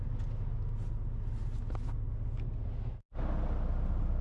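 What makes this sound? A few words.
truck engine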